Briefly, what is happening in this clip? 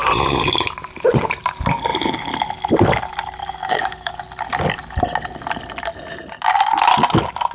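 A dark drink poured over ice into a glass.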